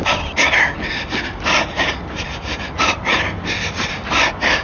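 A man panting hard through his mouth, a quick, even run of heavy breaths about two a second, the breathing of a runner after hard exertion.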